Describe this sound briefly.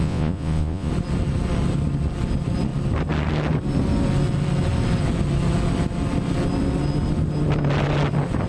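Multirotor drone's electric motors and propellers running, a steady buzzing hum whose pitch shifts up and down several times as the motors change speed.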